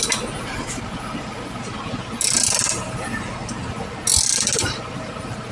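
Hand ratchet wrench clicking in three short bursts, each about half a second of rapid ratcheting, as a nut is run down at a car's front wheel hub.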